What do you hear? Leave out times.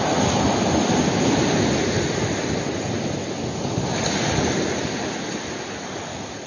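Sea surf breaking and washing up a sandy beach, a steady rush that slowly fades, with some wind on the microphone.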